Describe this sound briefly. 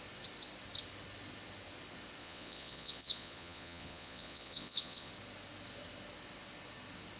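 Male purple-rumped sunbird singing: four separate bursts of quick, high, thin twittering notes, each note sliding downward.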